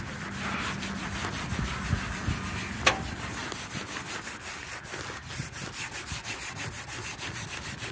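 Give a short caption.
Microfiber cloth rubbed back and forth over textured plastic bumper trim, a continuous scuffing as trim restorer is worked in.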